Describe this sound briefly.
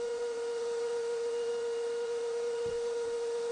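Vacuum cleaner motor running with its hose sucking on a home-made vacuum shoe sealed against a metal plate: a steady, unchanging high whine over a rush of air.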